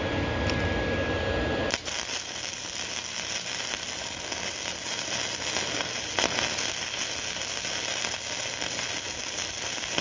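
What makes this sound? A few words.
welding arc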